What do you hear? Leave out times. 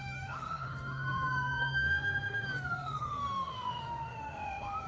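Police vehicle sirens wailing, two or more overlapping.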